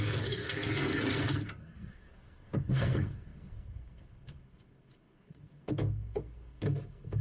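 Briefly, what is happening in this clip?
Clicks, clunks and rattles of tools and metal shifter parts being handled and fitted, over a low hum.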